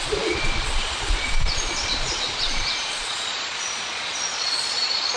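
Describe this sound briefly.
Forest ambience with birds chirping and whistling.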